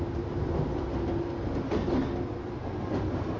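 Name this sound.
train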